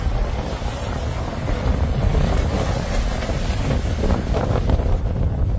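Wind buffeting the microphone over the hiss of waves breaking on the shore.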